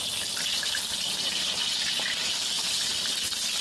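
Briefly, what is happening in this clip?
Butterflied sea fish deep-frying in hot oil in a metal wok: a steady sizzle, with a few light clicks and scrapes of a metal spatula against the wok.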